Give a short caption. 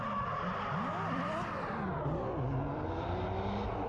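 Two drift cars sliding in tandem, their engines revving up and down in repeated swings, with tyre squeal.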